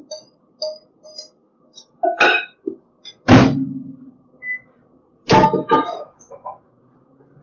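Light clinks and scrapes of a utensil against a frying pan as cooked greens are emptied into a bowl, then three loud knocks of the pan and its contents. The loudest knock comes about three seconds in and rings on briefly.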